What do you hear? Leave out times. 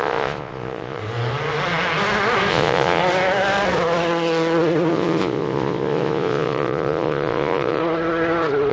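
2.0-litre turbocharged World Rally Car engine running hard on a stage, revs rising and falling with gear changes and lifts.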